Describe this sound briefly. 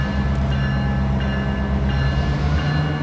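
Diesel locomotives of an EMD F-unit-led passenger train approaching slowly, their low engine rumble growing steadily louder.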